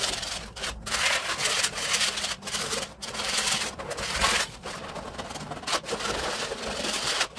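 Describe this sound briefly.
Wallpaper being scraped off a plaster wall by hand, in short, uneven scraping strokes with brief pauses between them.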